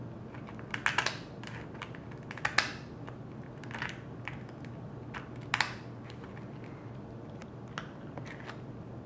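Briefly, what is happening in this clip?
Kitchen shears cutting through the hard shell of raw lobster tails: a series of sharp crunching snips at irregular intervals.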